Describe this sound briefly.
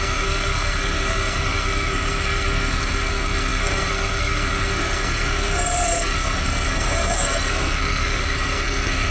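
Proxxon PD 250/e mini lathe running, a steady motor and drive hum, while a tool cuts the spinning steel nut.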